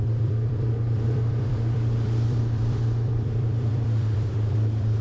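Small fishing boat running at speed: its motor drones steadily, with water spray rushing off the hull and wind on the microphone.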